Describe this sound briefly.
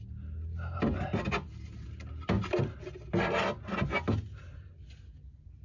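Clicks, knocks and scraping of a car alarm siren being handled and seated in its metal bracket inside the wheel arch.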